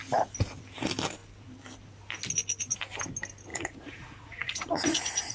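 Wooden and plastic bead toy clicking and clacking as a toddler handles it and mouths it, with a light high tinkling now and then.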